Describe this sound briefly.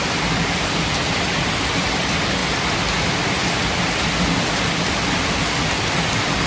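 Steady rain ambience: an even hiss of rain with faint scattered drop ticks, unchanging throughout.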